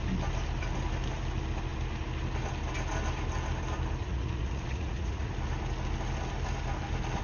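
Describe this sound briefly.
Shrimp trawler's diesel engine running with a steady low drone and an even rush of noise over it.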